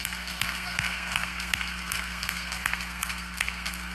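Hands clapping in a steady beat, about three sharp claps a second, close to the microphone, stopping just before the end. Fainter clapping from others runs underneath.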